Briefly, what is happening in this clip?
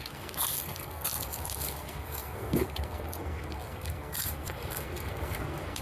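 Children chewing and biting into roasted, burnt marshmallow cone candies: scattered short crunches and mouth clicks over a steady low rumble.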